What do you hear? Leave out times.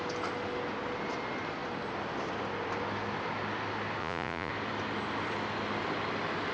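Terex hydraulic excavator's diesel engine running steadily as it swings its sorting grab.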